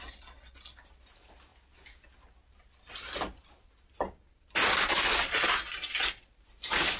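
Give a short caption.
The paper and plastic wrapping of a sterile pack rustling and crinkling in several bursts as it is unwrapped and its sheet spread out.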